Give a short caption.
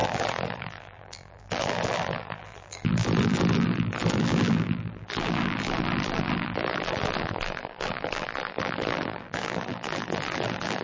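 Rapid automatic gunfire from several assault rifles, shots packed close together and overlapping.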